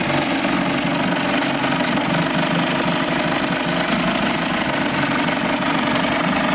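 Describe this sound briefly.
Small outboard motor idling steadily with its engine cover off, so the bare powerhead is heard directly.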